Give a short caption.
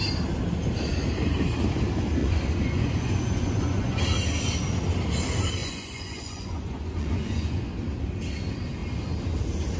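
Double-stack intermodal well cars rolling past: a steady rumble of steel wheels on rail, with high-pitched wheel squeal coming and going.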